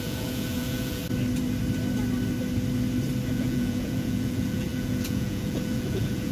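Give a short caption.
Steady hum of a Boeing 737-700's cabin air system with the aircraft parked at the gate and the engines not yet running: a low rumble carrying a few steady tones.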